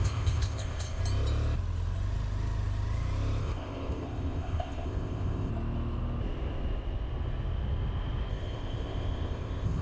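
BMW F800GT motorcycle riding under way: its engine running under heavy wind rumble on the handheld camera's microphone. A whine rises slowly in the second half as the bike picks up speed.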